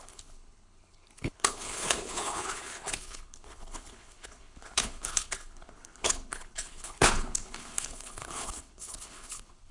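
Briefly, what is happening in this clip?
Clear plastic wrap and packing tape being torn off and crinkled as a cardboard box is opened, with irregular rustling, ripping and cardboard scrapes throughout.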